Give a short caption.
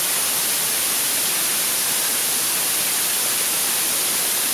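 75-tonne-thrust kerosene and liquid-oxygen rocket engine firing steadily on a test stand. It is heard as a loud, even, unbroken hiss, strongest in the high range, with little low rumble.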